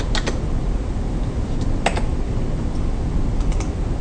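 Computer keyboard keystrokes, a few scattered key presses: a short run right at the start, a single one about two seconds in and a pair near the end, over a faint steady low hum.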